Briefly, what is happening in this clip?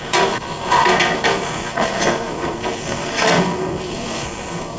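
A baking tray going into a hot wall oven: scattered clicks and knocks of the tray and door.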